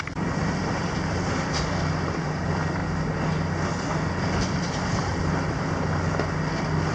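Sailboat's auxiliary engine running under way while motor sailing: a loud, steady low drone that stops abruptly at the end.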